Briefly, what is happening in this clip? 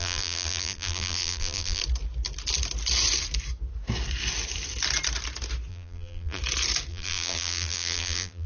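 Whole coffee beans poured into a stainless steel hand-crank coffee grinder, rattling against the metal hopper in several pours.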